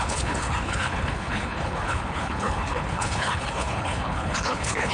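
Dog panting, with a few short whimpers about three to five seconds in.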